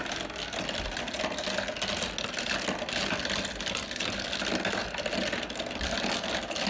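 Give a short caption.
Many marbles rolling and clattering through a Marble Genius plastic marble run: rattling down the clear tubes and whirling around the plastic funnel bowls, with a dense stream of clicks as they knock against each other and the track.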